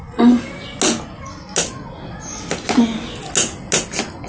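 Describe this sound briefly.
Cutlery clicking against a plate as someone eats: about half a dozen sharp, irregular clicks.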